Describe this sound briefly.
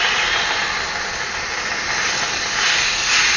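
Aerosol whipped-cream can spraying cream out of its nozzle while held upside down.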